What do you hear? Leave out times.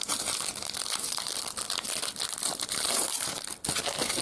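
A foil trading-card pack wrapper being torn open and crinkled in the hands.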